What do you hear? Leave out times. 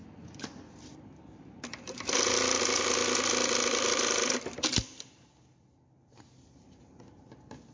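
Industrial single-needle lockstitch sewing machine stitching denim.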